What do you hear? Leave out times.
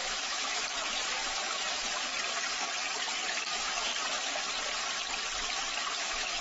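A small stream flowing: a steady, unbroken rush of running water.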